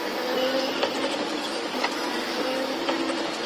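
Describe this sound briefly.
Bras two-bowl granita machine running.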